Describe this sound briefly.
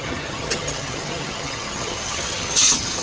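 Pneumatic ring butt welding machine cycling.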